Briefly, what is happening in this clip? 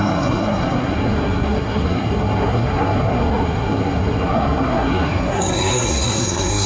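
Shinkansen train moving slowly past a station platform: a steady running rumble.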